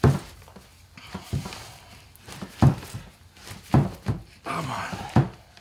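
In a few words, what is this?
bearing puller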